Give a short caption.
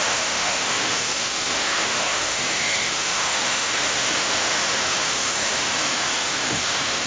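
Pressure washer spray jetting water onto a riding mower's deck and body.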